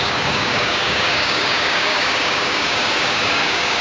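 Shallow ocean surf washing in around the feet, a steady rush of seawater and foam.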